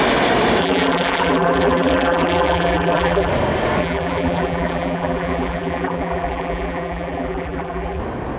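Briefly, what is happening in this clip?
Airbus A330-200's Rolls-Royce Trent 700 turbofan engines as the airliner passes low overhead on landing approach.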